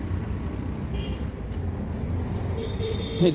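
Street ambience: steady traffic rumble with a brief high horn toot about a second in, then a man's voice starting near the end.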